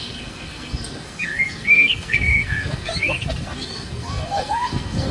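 Several wild birds chirping and twittering in quick, overlapping calls, busiest from about one and a half seconds in. Beneath them is a low rumbling noise that grows louder near the end.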